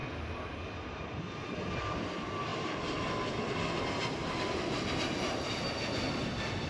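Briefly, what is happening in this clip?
Airbus A321's twin jet engines at takeoff power as the airliner climbs out overhead.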